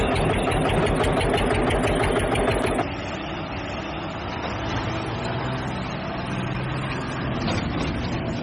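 Tractor engine running with a fast, loud rhythmic chug. About three seconds in it cuts abruptly to a quieter, steadier engine drone.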